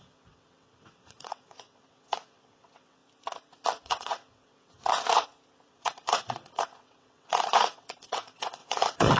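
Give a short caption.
Cyclone Boys magnetic skewb being turned by hand, its plastic pieces clicking and clacking in short quick clusters of turns with brief pauses between them.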